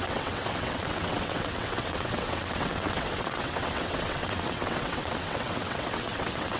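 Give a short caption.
Steady, dense patter of water drops, like rain falling on a surface, with no pause or change.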